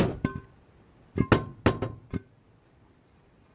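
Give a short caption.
Scattered knocks, clicks and clatter of household items being handled.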